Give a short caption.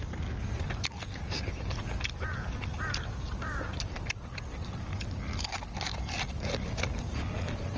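Close-miked eating: a person chewing and crunching crisp food, with many small clicks and crunches over a steady low rumble.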